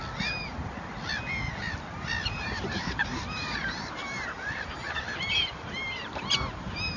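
A mixed flock of geese and other waterbirds calling constantly: many short, overlapping honking calls that rise and fall in pitch.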